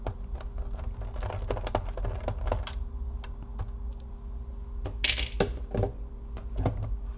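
Small clicks and taps of a screwdriver and screws against a laptop's plastic bottom case as the last screws are taken out, with a brief louder scrape about five seconds in.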